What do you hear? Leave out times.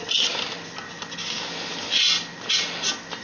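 A spatula scraping raspberry purée out of a stainless-steel Thermomix mixing bowl.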